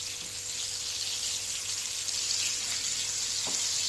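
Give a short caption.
Banana halves sizzling as they fry in hot margarine in a frying pan: a steady, even hiss.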